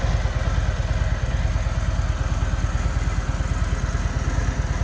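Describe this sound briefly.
Harley-Davidson Ultra Limited's Milwaukee-Eight 114 V-twin engine idling steadily.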